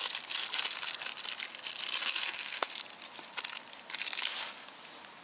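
Thin plastic packaging crinkling in irregular bursts as sliced cheese is peeled from its film and handled, dying down about four and a half seconds in.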